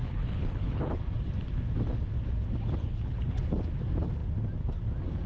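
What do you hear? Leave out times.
Wind buffeting the microphone of a camera riding on a moving bicycle: a steady low rumble.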